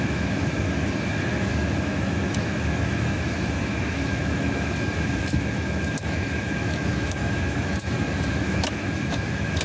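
Keys jangling on their ring and scattered light clicks as a replacement ignition lock cylinder is worked into a 2015 Chevrolet Silverado's steering column. A steady mechanical hum runs underneath.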